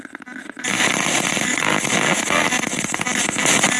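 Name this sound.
radio scanner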